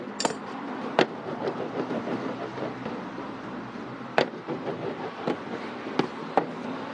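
Wooden rolling pin working dough on a floured steel worktable, with a handful of sharp knocks as the pin or hands strike the metal. A steady background hum runs underneath.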